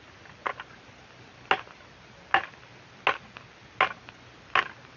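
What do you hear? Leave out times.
Mandau machete blade chopping repeatedly into an animal skull.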